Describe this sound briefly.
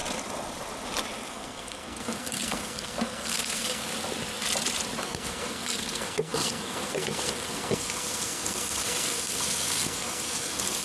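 Freshly added chopped tomatoes sizzling in butter and oil in a large metal pot, stirred with a metal ladle that scrapes and clicks against the pot.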